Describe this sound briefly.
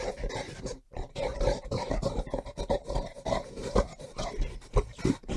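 Gorilla vocalising in a dense, rapid run of short, rough calls.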